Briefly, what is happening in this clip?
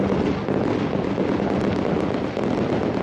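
Fireworks going off in a dense, continuous crackle of many small bangs.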